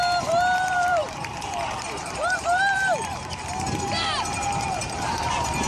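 Roadside crowd shouting and whooping in long drawn-out calls, several in a row, as the team cars drive past up the climb.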